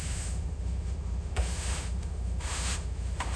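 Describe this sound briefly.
Classic VW Beetle's air-cooled flat-four engine running steadily.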